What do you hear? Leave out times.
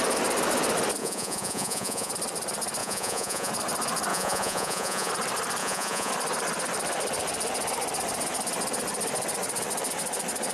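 Accucraft Southern Pacific F-4 live-steam 2-10-2 model locomotive running with a train of goods wagons: a steady hiss of steam with running and rail noise.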